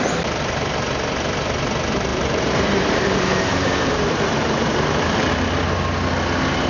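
Car engine idling steadily with a low hum, growing a little louder and fuller about two seconds in, over general street noise.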